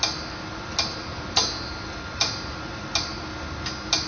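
Delonghi MultiFry air fryer, preheated and running, ticking with sharp metallic clicks about once every three-quarters of a second over a low steady hum.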